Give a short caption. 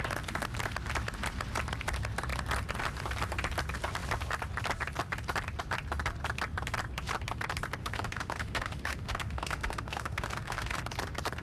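Small group of people clapping and applauding, many quick, overlapping claps running on steadily.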